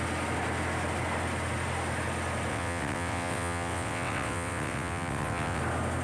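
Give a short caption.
Dashmesh paddy thresher running, driven by a Mahindra 575 DI tractor's diesel engine: a steady, loud mechanical drone.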